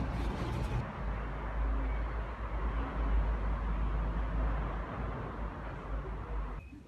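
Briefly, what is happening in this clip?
Engine oil poured from a large plastic bottle into an engine's oil filler neck.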